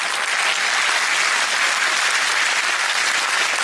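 Stadium crowd applauding steadily, a dense, even clapping.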